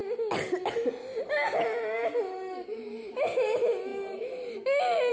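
A small dog howling and whining in long, wavering cries, mixed with a person's put-on sobbing that sets it off.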